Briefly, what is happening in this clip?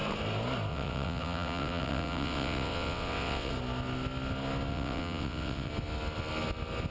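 Yamaha R15's single-cylinder four-stroke engine heard from the bike at highway speed, under a strong rush of wind on the microphone.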